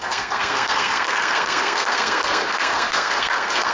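Audience applauding. The clapping starts as soon as the speech ends, builds within about half a second, then holds steady.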